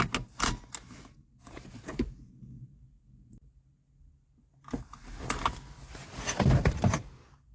Sound effects > Vehicles
Seatbelt In, Out
Seatbelt being put in, then taken out; Metal clicking and locking, fabric sliding against fabric, objects tumbling. Recorded on the Samsung Galaxy Z Flip 3. Minor noise reduction has been applied in Audacity. The car used is a 2006 Mazda 6A.
car, car-interior, lock, pull, release, safety, seatbelt, vehicle